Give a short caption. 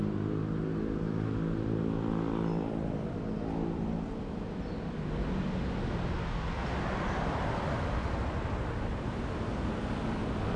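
City street traffic.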